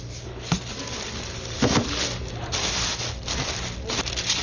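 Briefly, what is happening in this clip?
A basting brush swept quickly back and forth over glazed grilled fish, a rapid scratchy rubbing.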